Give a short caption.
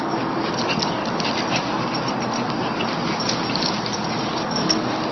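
Small dogs sniffing and scrabbling around a rock in grass: faint rustles and scattered light ticks over a steady background hiss.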